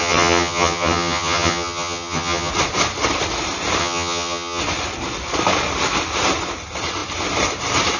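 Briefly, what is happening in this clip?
Thin plastic crinkling and rustling as it is handled.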